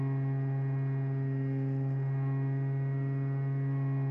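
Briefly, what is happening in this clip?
The FPV wing's electric motor and propeller running at a steady throttle, heard from on board as a constant motor whine with a buzz.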